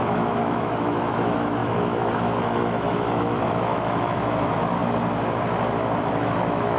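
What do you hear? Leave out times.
Ilyushin Il-14's right-hand Shvetsov ASh-82T 14-cylinder radial engine and propeller running steadily on a ground run. The run is a check after the engine's oil cooler was replaced.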